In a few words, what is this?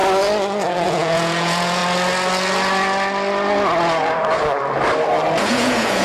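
rally car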